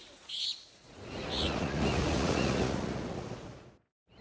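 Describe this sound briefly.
Ocean surf washing in.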